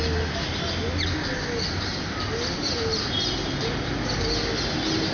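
Cockatiels chirping in short high calls, over a series of low rising-and-falling coos about once a second.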